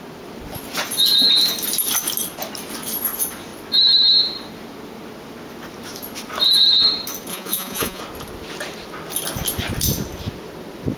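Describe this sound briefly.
Two small dogs play-fighting.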